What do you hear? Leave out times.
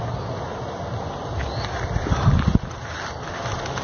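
Grassland wildlife ambience.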